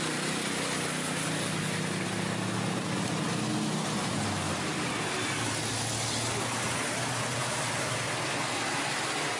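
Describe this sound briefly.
Jet aircraft passing low overhead.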